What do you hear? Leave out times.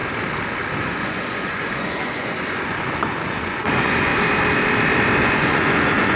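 Motorcycle engine running under way, heard from a camera mounted on the bike, with wind and road noise; the engine note slowly rises and falls with the throttle.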